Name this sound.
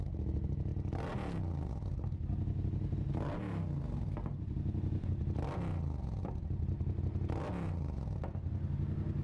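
motorcycle exhaust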